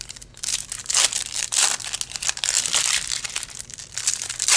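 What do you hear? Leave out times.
Foil baseball card pack wrappers being torn open and crinkled by hand, an irregular run of crackling and tearing, with the cards handled in between.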